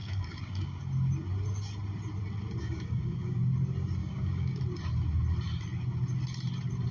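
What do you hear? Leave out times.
Cabin sound of a New Flyer XN40 city bus under way, its Cummins Westport L9N natural-gas engine and Allison transmission giving a steady low hum.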